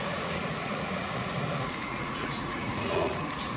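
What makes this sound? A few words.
frying pan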